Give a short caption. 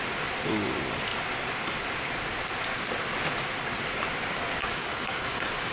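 Steady hiss from a portable gas stove burner under a wok of coconut-milk eggplant curry at a simmer.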